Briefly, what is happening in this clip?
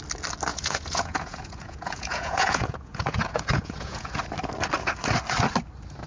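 Trading-card packaging being torn open.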